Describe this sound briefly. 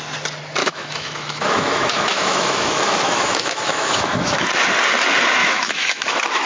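Skateboard wheels rolling over smooth concrete with a steady rumbling hiss, broken now and then by sharp clacks of the board hitting the ground.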